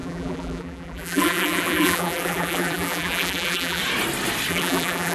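Kitchen tap spray switched on about a second in, showering water steadily onto the leaves and soil of a potted ZZ plant and into a stainless steel sink. Before that, only quiet room tone.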